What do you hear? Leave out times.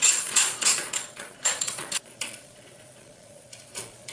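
Small socket ratchet wrench clicking in quick, even runs as mounting nuts are tightened on a panel ammeter.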